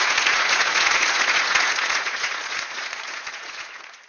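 Theatre audience applauding, a dense clapping that fades away over the last two seconds or so.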